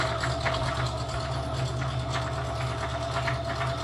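Electric household sewing machine running steadily as it stitches through fabric: a constant motor hum and whine with a fine, fast needle rattle.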